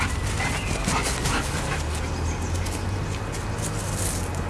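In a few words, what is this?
dog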